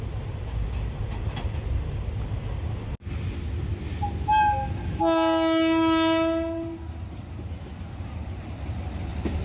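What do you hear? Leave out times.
Railway coaches rolling past on the rails.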